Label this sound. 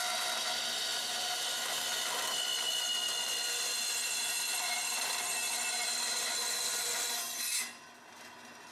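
bandsaw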